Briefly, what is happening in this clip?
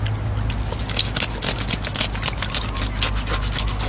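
A jelawat fish being scaled with a knife on a plastic cutting board: a long run of short scratchy clicks as the scales scrape off, with water trickling and splashing on the wet fish.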